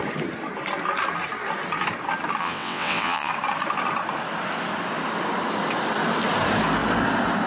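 Riding noise from an electric bike under way: a steady rush of wind and road noise, with light rattling clicks over bumps in the first half and a low rumble swelling near the end.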